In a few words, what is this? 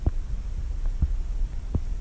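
microphone rumble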